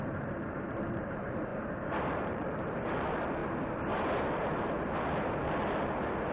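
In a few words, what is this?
metro train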